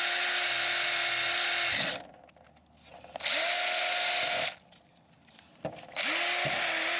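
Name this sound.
drill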